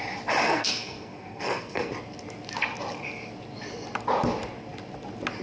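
Homemade slime being handled and stretched by hand on a table: a few scattered soft squishes and handling noises, with one sharper click about two seconds in.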